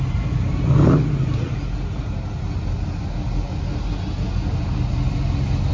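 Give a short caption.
Classic cars' engines rumbling at low speed as they cruise past.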